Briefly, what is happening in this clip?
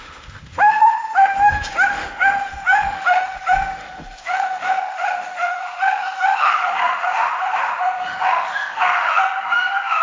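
Beagles giving tongue on a deer's scent.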